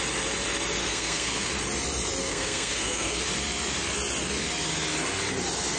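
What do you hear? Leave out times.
Shark Stratos upright vacuum running with its air-driven turbo brush on the hose, being run over couch upholstery. There is a steady motor and airflow noise with a hiss of air bleeding through the suction-control valve.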